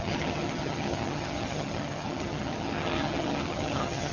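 Trial truck's engine running steadily at low revs as the truck holds still on a steep slope.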